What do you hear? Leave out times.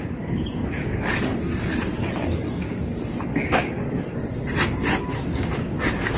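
Insects chirping steadily, a rapid run of short high chirps, with scattered knocks and scrapes of a shovel digging into soil.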